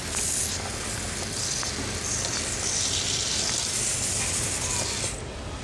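Hand pump sprayer misting coil cleaner onto an evaporator coil: a hiss in several spurts that stops shortly before the end, over a steady low hum.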